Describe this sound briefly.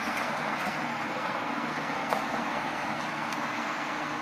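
Steady engine and vehicle noise from excavators and other machinery on a construction site, mixed with traffic, with a couple of faint clicks.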